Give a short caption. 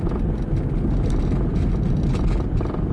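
Car engine and road noise heard from inside the cabin.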